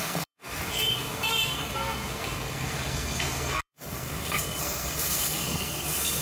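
Hot oil sizzling in a large aluminium biryani pot as mint leaves, then sliced onions and ginger-garlic paste, are stirred in, over a steady low rumble. The sound drops out for a moment twice.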